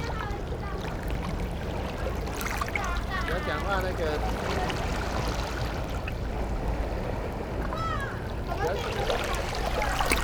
Ruifang, New Taipei City - Beach playing in the water
Ruifang District, New Taipei City, Taiwan, 12 July 2012